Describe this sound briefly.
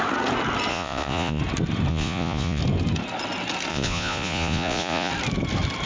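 Kids' ride-on toys (battery-powered toy tractors and a plastic trike) rolling on a concrete driveway: a rough, continuous rumble of hard plastic wheels on concrete.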